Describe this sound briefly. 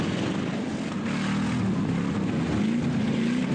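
Engines of lifted 4x4 mud trucks revving hard one after another as they plough through a mud pit, the pitch rising and falling with the throttle. A rushing noise of churned mud rides on top at times.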